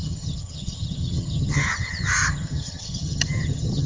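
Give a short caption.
Birds calling.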